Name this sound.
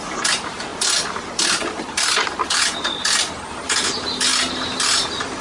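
ratchet wrench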